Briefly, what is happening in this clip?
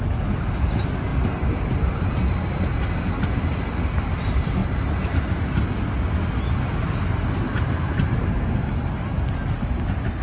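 Train rolling past with a steady low rumble of wheels on rail and faint, thin high-pitched squeals.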